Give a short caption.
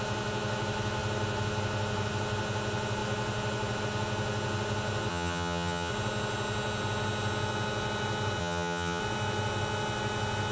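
Hoover Ecologic 1300 front-loading washing machine running.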